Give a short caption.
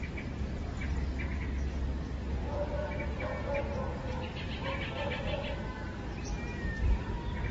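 Birds chirping and trilling outdoors over a steady low rumble.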